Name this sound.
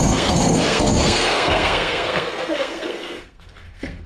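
jackhammer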